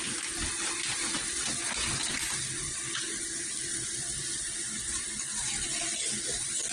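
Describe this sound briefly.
Chicken sizzling in oil in a frying pan while a silicone spatula stirs it, with scattered light scrapes and taps.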